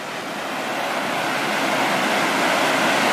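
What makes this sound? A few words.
river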